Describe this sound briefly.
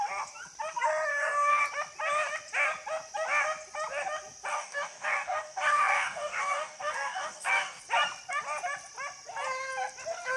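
Pack of beagles baying.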